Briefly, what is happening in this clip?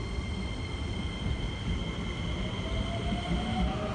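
Keikyu New 1000 series (1800 subseries) electric train pulling out and accelerating. Its Toyo Denki IGBT VVVF inverter gives a whine that rises in pitch.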